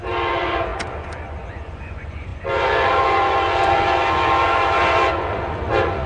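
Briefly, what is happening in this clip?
Air horn of an Amtrak GE P42DC locomotive blowing a series of loud blasts.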